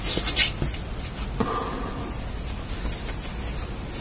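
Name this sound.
fabric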